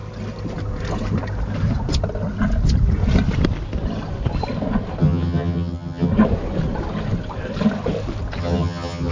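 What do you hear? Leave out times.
Sounds aboard a small fishing boat at sea: a steady rumble of wind and water against the hull, with scattered knocks and clicks of gear on deck.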